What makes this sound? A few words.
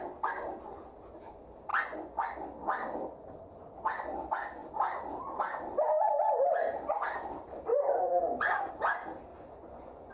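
dog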